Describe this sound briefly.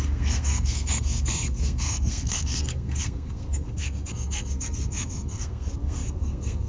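Steady low rumble of a car's cabin.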